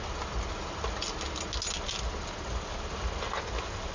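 Keys jangling, a brief cluster of light metallic clinks about a second in, over the low steady hum inside the car.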